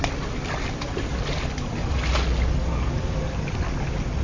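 Shallow pool water lapping and splashing gently around a child's and an adult's legs, with a steady low rumble underneath.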